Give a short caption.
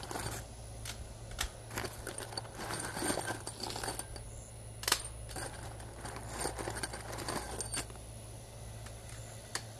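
Hex-head metal roofing screws clinking against one another and against welded wire mesh as they are handled and dropped into it, with the plastic bag crinkling.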